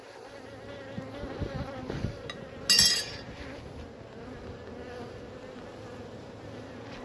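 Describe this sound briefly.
Honeybees buzzing around an open hive: a steady hum.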